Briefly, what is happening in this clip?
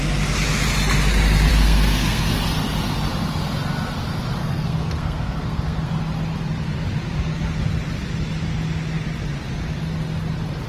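Street traffic on wet pavement.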